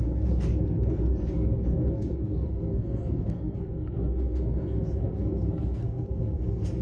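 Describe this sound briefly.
Steady low rumble and hum of a moving passenger train, heard from inside the carriage, with a few faint clicks.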